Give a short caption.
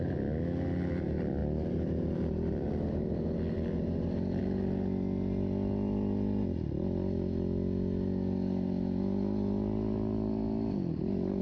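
Sport quad's engine running under way, its pitch climbing and falling repeatedly as the throttle is worked and the gears change.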